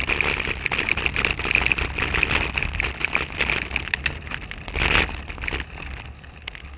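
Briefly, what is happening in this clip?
Road noise picked up by a bicycle-mounted camera while riding: a dense crackling rattle over a low rumble as the bike rolls over rough pavement.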